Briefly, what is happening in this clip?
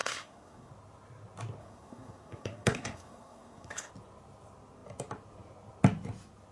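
Plastic K'nex rods and connectors being handled and snapped together.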